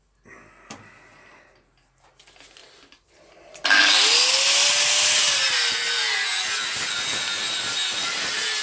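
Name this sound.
angle grinder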